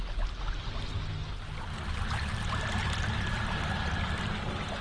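Small stream running and trickling over shallow gravel, with a steady low rumble underneath. A thin steady high tone holds for about two seconds in the middle.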